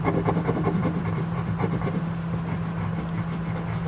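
Crayola colored pencil scratching on drawing paper, pressed fairly hard in short quick strokes. A quick run of strokes comes in the first second and a few more near two seconds in.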